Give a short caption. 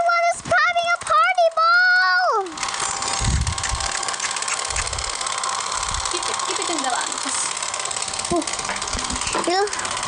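Battery-powered Disney Frozen bubble machine's fan motor running steadily, blowing bubbles.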